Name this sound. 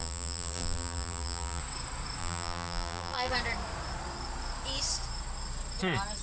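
insects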